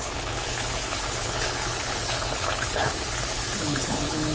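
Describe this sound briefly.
Banana pieces frying in hot oil in a pan: a steady, quiet bubbling sizzle, with a few light clicks.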